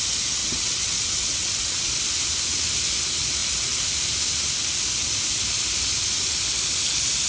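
Lush 'Ectoplasm' jelly bath bomb fizzing in bath water: a faint, steady high hiss.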